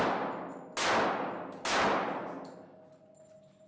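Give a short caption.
A short-barrelled Kimber 1911 pistol in .45 ACP fired in rapid strings of shots, with short pauses between strings. Each shot rings and echoes in the indoor range.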